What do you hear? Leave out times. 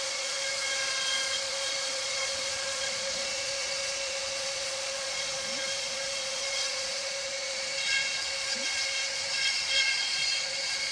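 Dremel rotary tool on a flex shaft running steadily at high speed, a constant whine, while its burr grinds into pine wood with a hissing rasp.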